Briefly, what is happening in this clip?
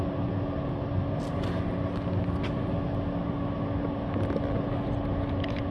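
Cyclematic CTL-618EVS variable-speed toolroom lathe running with its spindle turning at about 1,800 to 2,000 rpm: a steady mechanical hum with a constant tone.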